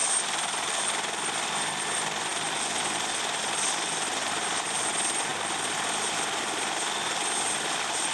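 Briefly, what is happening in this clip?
Rescue helicopter running on the ground with its rotors turning, a steady engine and rotor noise with a thin, high, constant whistle.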